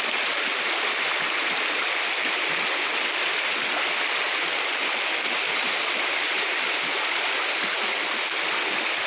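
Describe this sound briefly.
Shallow rocky river rushing steadily over boulders in small rapids.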